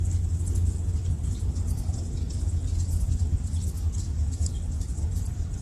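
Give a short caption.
Steady low wind rumble on the microphone, with the soft footfalls of a horse trotting on arena sand and scattered faint clicks.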